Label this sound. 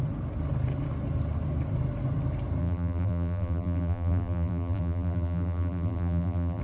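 water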